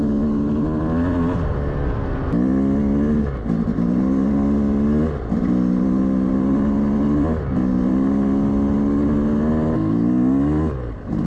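Yamaha YZ250 two-stroke dirt bike engine being ridden during break-in. Its revs climb and drop back about every two seconds, five times over, as it works up through the gears, then the throttle closes near the end.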